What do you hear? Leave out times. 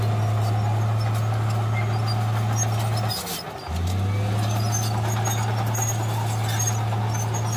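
Komatsu D53P crawler bulldozer's diesel engine running hard at a steady pitch while the blade pushes soil.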